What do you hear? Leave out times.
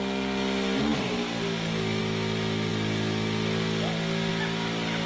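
Honda CG 125 Today's single-cylinder four-stroke engine revved up and held at high revs on its stand, the rear wheel churning pool water into a spray.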